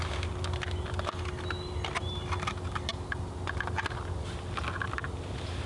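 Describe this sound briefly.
Alcohol stove burning with a steady low rumble under a small carbon steel pan, with sharp clicks and clinks from eggs and cookware being handled.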